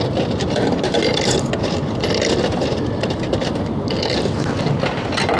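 Coins being pushed one at a time into a vending machine's coin slot, each landing in the coin mechanism with a click, among the clink of coins held in the hand. The clicks come irregularly, a few close together about half a second in and again near the end.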